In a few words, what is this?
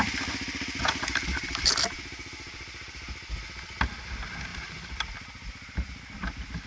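motorcycle engine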